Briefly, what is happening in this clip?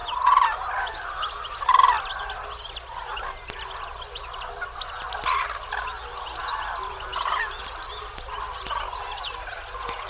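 A wetland chorus of many birds calling at once.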